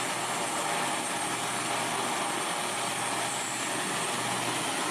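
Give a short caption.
Panavia Tornado jet's engines running at taxi power: a steady jet whine and rush that does not change much as the aircraft rolls slowly along.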